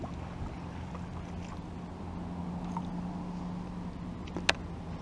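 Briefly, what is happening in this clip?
A single sharp click from a baitcasting reel as the rod is lifted, over a faint, steady low hum.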